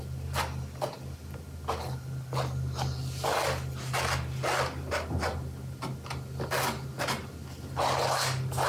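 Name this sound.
spatula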